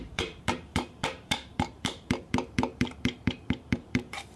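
Rubber end of a hammer tapping a piston top, quick even light taps about four a second, driving the piston past its ring compressor into a Ford 5.0 Coyote cylinder bore. The tapping stops shortly before the end, once the piston is in.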